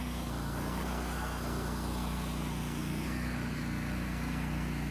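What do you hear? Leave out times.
Bandit ZT1844 stump grinder's engine running steadily.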